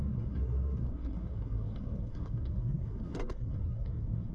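HGV lorry engine running with road noise, heard from inside the cab: a steady low drone, with a few faint ticks and a sharper double click about three and a half seconds in.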